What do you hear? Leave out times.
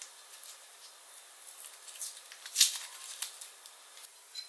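Scattered sharp clicks, taps and clinks of utensils and cookware being handled at a kitchen counter.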